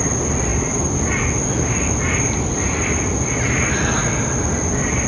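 Night-time insect chorus, a steady high-pitched trill, with short animal calls repeating every half second or so, over a faint low rumble.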